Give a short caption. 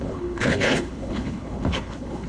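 Kitchen knife slicing vegetables on a cutting board: separate cutting strokes and knocks of the blade against the board, a dozen or so at irregular intervals.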